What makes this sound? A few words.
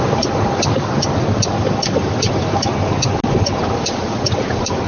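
turn signal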